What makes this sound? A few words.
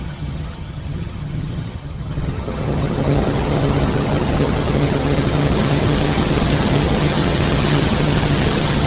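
weir water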